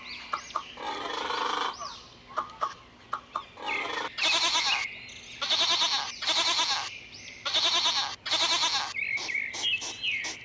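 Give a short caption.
A run of animal sounds.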